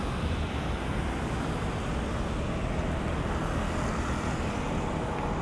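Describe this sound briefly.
Steady city road traffic at an intersection: cars and a motor scooter driving past, with a continuous traffic hum and no sharp sounds.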